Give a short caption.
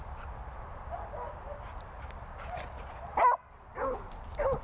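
Dog barking in rough play-fighting.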